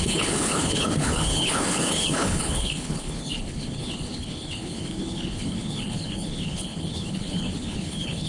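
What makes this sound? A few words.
animal call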